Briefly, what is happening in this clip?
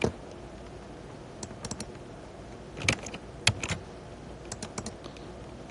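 Irregular clicks of typing on a computer keyboard, single keystrokes and short runs spread through a quiet room.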